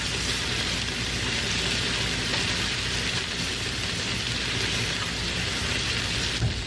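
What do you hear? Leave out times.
Diced onion, garlic and peppers sizzling in the stainless steel inner pot of an electric multicooker on its sauté setting: a steady frying hiss.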